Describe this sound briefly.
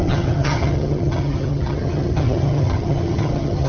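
Ghost train car running along its track.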